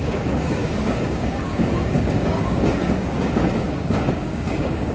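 Coaches of a steam-hauled passenger train rolling past at close range: a steady rumble with the wheels clicking over rail joints, easing slightly near the end as the train moves away.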